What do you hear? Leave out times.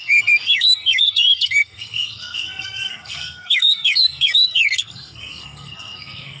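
Oriental magpie-robin (kacer) singing in loud bursts of rapid, sharp repeated notes, the 'nembak' delivery prized by Indonesian bird keepers.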